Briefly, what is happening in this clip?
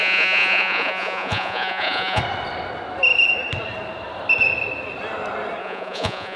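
Basketball bouncing on a hardwood gym floor, with sneakers squeaking and players calling out, echoing in a large hall.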